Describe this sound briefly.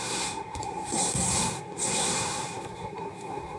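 A deck of tarot cards being shuffled in the hands.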